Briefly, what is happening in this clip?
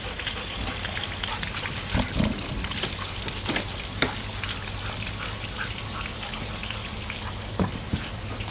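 Garden hose water running steadily into a kiddie pool.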